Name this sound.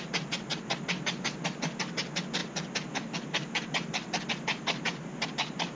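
felting needle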